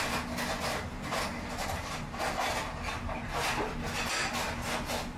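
Scattered short rustles and light knocks from someone moving about and handling things off-camera, about a dozen irregular noises, over a faint steady low hum.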